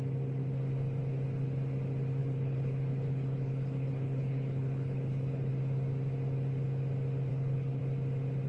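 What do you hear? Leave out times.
Steady cabin drone of a turboprop airliner in flight: a strong low propeller hum with a few fainter higher tones over a rush of air, heard inside the cabin beside the engine.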